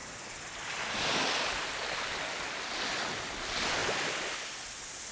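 Small waves washing up onto a sandy beach. The surge swells and fades, louder about one and a half seconds in and again about four seconds in.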